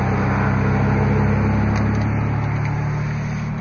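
A steady low motor hum that slowly fades toward the end.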